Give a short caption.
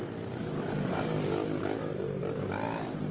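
Several Honda CRF dirt bikes' four-stroke single-cylinder engines running together, revving up and down continuously as they ride around.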